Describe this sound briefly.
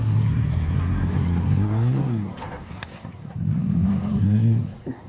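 Off-road 4WD engine labouring up a steep, rutted dirt climb.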